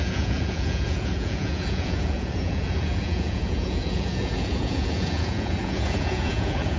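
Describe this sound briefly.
Freight cars rolling past on steel wheels: a heavy rumble with clacks over the rail joints and a faint thin squeal from the wheels.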